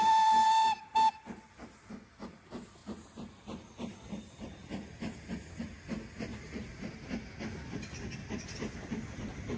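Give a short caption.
Steam locomotive working past, its exhaust beats growing steadily louder.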